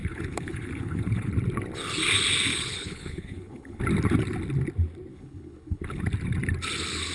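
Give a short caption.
A scuba diver breathing through a regulator underwater.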